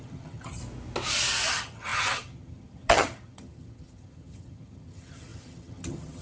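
Cotton-gloved hand rubbing and sweeping across a plastic cutting board: two loud scraping strokes about a second in, a short sharp one soon after, then a few fainter strokes near the end.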